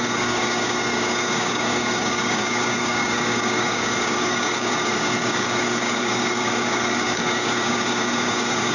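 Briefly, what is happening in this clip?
Metal lathe running with a steady machine hum made of several held tones.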